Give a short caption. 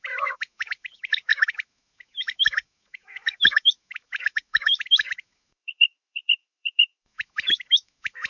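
Common quail calling: short, clear, whistled notes repeated in quick runs, mixed with harsher, buzzier calls.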